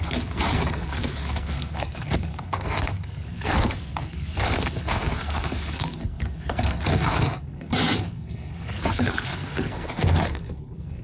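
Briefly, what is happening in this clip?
Gritty green cleaning powder crunching and scraping against cardboard inside a cardboard box as a gloved hand works it, in irregular crunchy strokes.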